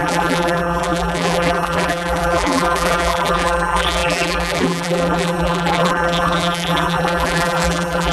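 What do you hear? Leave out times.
Electric RC stadium trucks with 13.5-turn brushless motors racing on an indoor dirt track: a steady wash of motor whine and tyre noise over a low steady hum.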